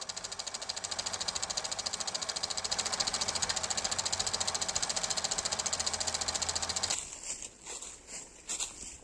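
Fast, even mechanical clatter of a film projector running, a rapid train of clicks at a steady rate. It cuts off suddenly about six and a half seconds in, giving way to quieter, uneven outdoor noise.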